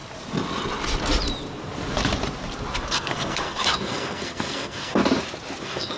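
Scrubbing and handling noises from cleaning a car's door sill and interior trim with interior cleaner and a towel: scattered clicks, knocks and short scrapes, the loudest knock about five seconds in. A bird chirps twice in the background.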